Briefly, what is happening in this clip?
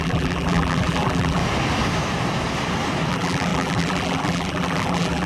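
Airbus A319 airliner's jet engines running at taxi power as it rolls past close by: a steady, even rush of engine noise with a faint whine.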